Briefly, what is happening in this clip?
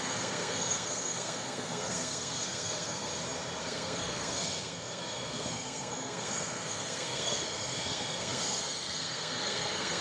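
Turboprop airliner engines running steadily, a continuous high whine over propeller noise, from a Wings Air ATR 72 on the apron.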